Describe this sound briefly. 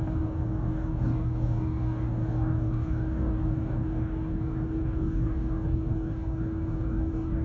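Steady road and engine drone heard from inside a car's cabin cruising at highway speed, with a constant low hum underneath.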